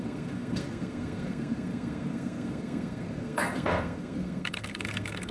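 Glass jar set down on a kitchen counter with two quick knocks, over a steady low hum. Near the end a fast run of fine ratchet-like clicks begins.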